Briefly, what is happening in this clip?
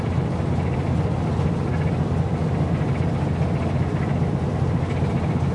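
A boat engine running at a steady low drone, with no change in speed or pitch.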